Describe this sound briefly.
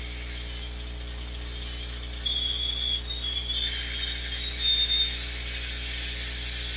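A 1/80-scale model of a KiRo 80 diesel railcar running along the track: the motor, gears and wheels whir, and its DCC sound decoder plays diesel engine sound.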